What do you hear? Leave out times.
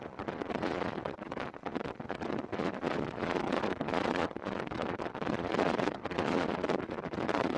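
Wind rushing and buffeting over the microphone of a BMW F650 motorcycle on the move, with the bike's running and road noise beneath. The loudness rises and dips unevenly throughout.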